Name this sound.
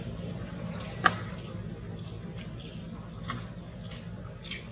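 clicks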